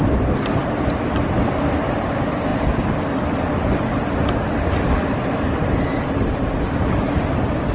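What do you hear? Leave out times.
Steady low rumble of a passing inland cargo ship's engine, mixed with wind buffeting the microphone and the wash of the water.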